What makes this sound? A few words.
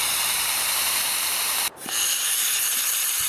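air turbine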